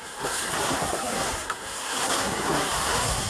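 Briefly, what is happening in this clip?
Wind buffeting the microphone: a loud, rough rumble that gusts up and down, starting and stopping abruptly.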